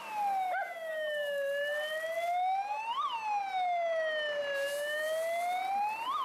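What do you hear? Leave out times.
Fire engine's siren wailing.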